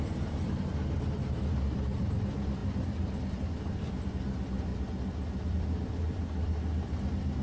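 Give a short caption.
Turbocharged 4.8 L LS V8 idling steadily, heard from inside the car's cabin, while other drag cars rev nearby.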